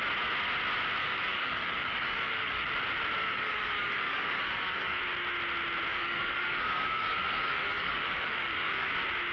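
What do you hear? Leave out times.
600 cc sport bike engine running hard at racing speed under heavy wind rush. Its note falls while the bike leans through a corner and climbs again as it drives out onto the straight.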